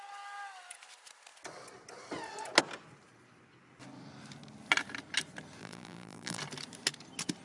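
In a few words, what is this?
socket wrench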